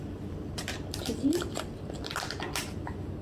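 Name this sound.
foil packet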